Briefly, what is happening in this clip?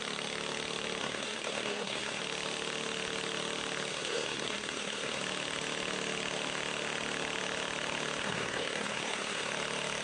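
Cub Cadet garden tractor engine running steadily at high throttle under load as it drags a weight sled down the pulling track.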